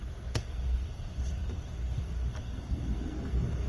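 A few light clicks from small parts being handled inside an opened laptop: one sharp click about half a second in, then two fainter ones, over a low rumble of handling.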